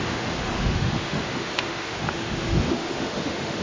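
Wind buffeting an outdoor microphone in low, uneven rumbles over a steady hiss of outdoor background noise, with one faint click just before the middle.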